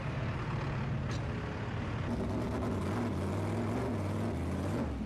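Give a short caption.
Heavy vehicle engines running at close range.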